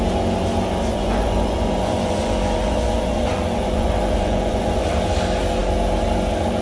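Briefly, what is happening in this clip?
Inside a Kawasaki C151 MRT train: a steady hum of several unchanging tones over a low rumble, with no rise or fall in pitch.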